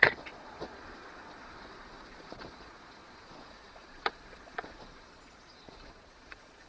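A few sharp clicks and knocks from hands working on an outboard motor's wiring and parts, one loud near the start and two more about four and four and a half seconds in, over a steady faint hiss. The engine is neither running nor cranking.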